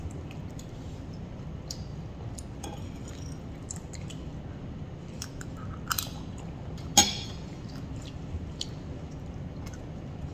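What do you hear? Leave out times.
A person chewing a mouthful of flatbread close to the microphone.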